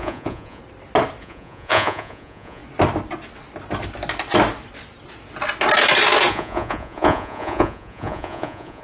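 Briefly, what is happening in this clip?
Irregular light clicks, taps and scrapes of a soldering iron, solder wire and wire ends being handled on a hard work surface while the wire ends are tinned.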